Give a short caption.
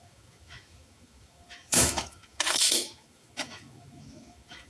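Spring-loaded desoldering pump (solder sucker) snapping as it is fired to suck molten solder off the switch's joints on a circuit board and re-cocked.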